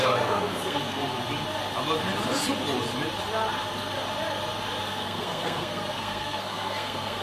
wülfrath, stadtcafe, cafe wülfrath - wuelfrath, stadtcafe, cafe wuelfrath
morgens im frühjahr 07, ausschankbetrieb
stimmengewirr, geschirr
project: :resonanzen - neanderland soundmap nrw: social ambiences/ listen to the people - in & outdoor nearfield recordingss